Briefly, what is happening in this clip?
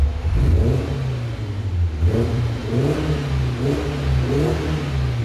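BMW E92 320i's inline-four engine revved while stationary, breathing through an M Performance exhaust and a K&N air filter.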